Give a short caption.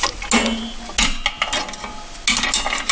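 Drum brake return spring being worked up over the top of the brake shoes with a brake spring tool: irregular metal clicks, clinks and scrapes of the tool, coil spring and shoes, some with a brief metallic ring.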